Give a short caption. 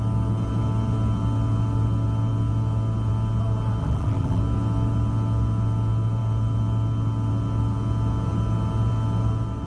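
Cabin noise of a regional jet with tail-mounted engines in flight.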